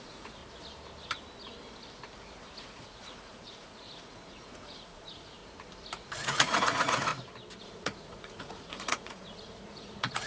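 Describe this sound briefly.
Bernina 117-K sewing machine stitching at a steady speed: a fast, even ticking of the needle mechanism over a steady motor hum.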